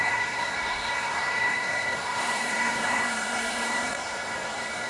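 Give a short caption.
Surface grinder running, its spinning wheel and spindle giving a steady whine with several high tones.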